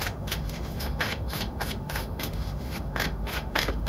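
Tarot cards being shuffled by hand: a run of short, crisp card flicks, about four a second.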